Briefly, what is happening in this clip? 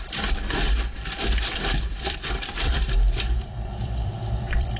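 Front-loading washing machine heard from inside the drum, through a camera tumbling with the wet laundry: clothes and water churning.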